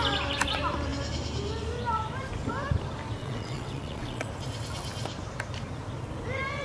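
Birds calling and singing: rapid high trills near the start and again near the end, with short sliding whistled calls in between, over a low steady rumble.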